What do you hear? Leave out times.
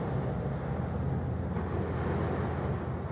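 Low drone of a large ro-ro passenger ferry's diesel engines as the ship passes close by, with wind noise on the microphone.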